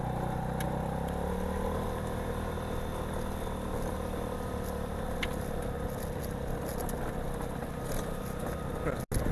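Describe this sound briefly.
Vespa Primavera scooter engine running at low speed on a forest dirt track.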